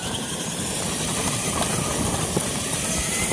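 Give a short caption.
1/8-scale RC monster-truck wrecker driving, its drive motor whining steadily and its pitch rising and falling with speed, over a low rumble from the running gear.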